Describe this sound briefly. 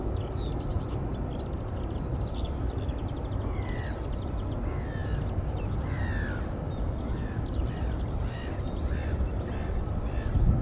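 Wild birds chirping and calling over a steady low rumble.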